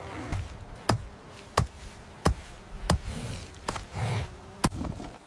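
A series of sharp, heavy knocks at a steady pace, about one every two-thirds of a second, with softer low thuds between them.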